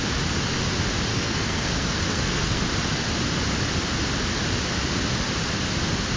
wind rustling through dry leaves which still cling to a tree
the city, the country & me: february 26, 2011
Storkow (Mark), Deutschland, 26 February 2011, 18:17